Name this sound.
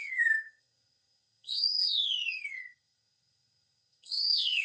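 parrot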